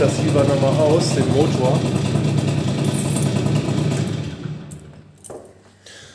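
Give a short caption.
Peugeot Kisbee scooter engine idling steadily with something rattling.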